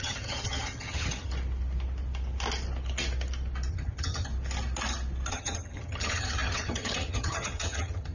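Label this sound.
hand tools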